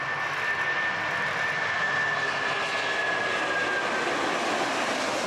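Air China Airbus A330 twin-jet airliner taking off at full thrust: a loud jet roar with a high whine that drifts slightly lower over a few seconds. It cuts off suddenly near the end.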